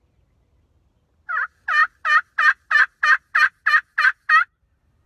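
Turkey call worked as a run of about ten hen yelps, about three a second, starting about a second in.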